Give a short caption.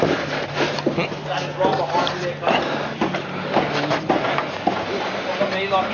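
Workers' voices talking indistinctly, mixed with short knocks of timber wall frames being handled.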